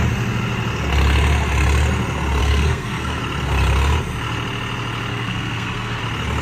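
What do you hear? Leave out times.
John Deere 5210 tractor's diesel engine running as the tractor drives through shallow floodwater.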